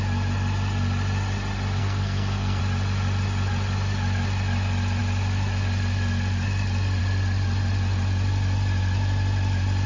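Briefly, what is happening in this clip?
Honda CB400 Super Four VTEC Revo's inline-four engine idling steadily.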